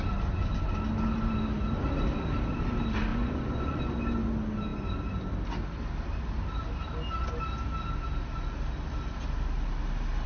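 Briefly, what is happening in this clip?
Heavy truck's engine running steadily as it drives, with a low drone and road noise heard from inside the cab.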